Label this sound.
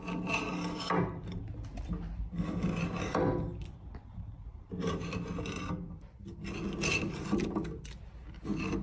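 wax scraping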